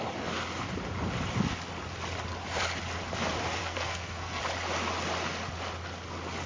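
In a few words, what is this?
ocean waves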